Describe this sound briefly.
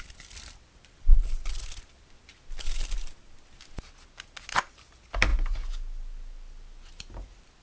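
Thread being pulled through punched holes in hippo leather during hand-stitching: several short rasps as the stitches are drawn tight.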